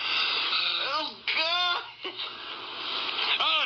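A man crying out in distress after a neti pot nasal rinse: a harsh breathy noise for about the first second, then high, wavering wailing cries, and another cry near the end.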